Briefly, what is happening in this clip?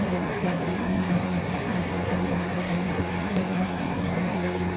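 A steady machine hum with an even hiss over it, unchanging throughout.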